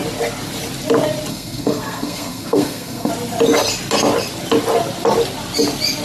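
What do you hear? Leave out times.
Wooden spatula stirring and scraping around a nonstick frying pan, in irregular strokes, over the sizzle of minced garlic frying in melted butter and oil as it is sautéed toward golden brown.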